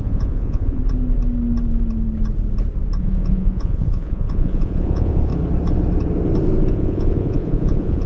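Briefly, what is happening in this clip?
Tow truck's engine running on the road, its note falling slowly as the truck slows.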